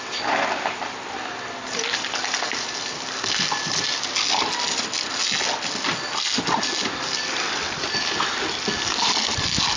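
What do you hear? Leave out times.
Garden-hose spray hissing and splattering onto a wet wooden deck. Irregular splashes and clicks break in as a Weimaraner snaps and laps at the stream.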